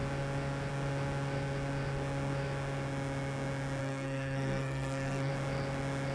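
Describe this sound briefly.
Falcon Evo RC model aircraft's motor and propeller running steadily, heard through its onboard camera as a constant whining drone.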